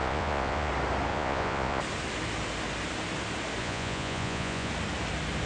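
Steady outdoor rushing noise with no distinct events. Its tone changes abruptly about one and a half seconds in, at a cut in the recording, becoming thinner, brighter and slightly quieter.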